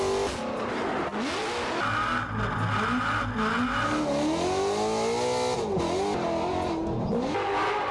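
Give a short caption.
Drifting Ford Mustang's 5.0 Aluminator V8 revving hard, its pitch climbing and dropping again and again, over tire squeal and skidding.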